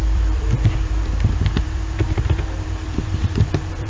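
Computer keyboard keys clicking in short, irregular taps over a steady low hum.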